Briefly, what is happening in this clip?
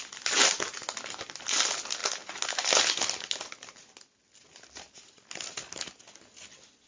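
Foil wrapper of a Pokémon card booster pack crinkling and rustling in irregular bursts as it is handled and opened.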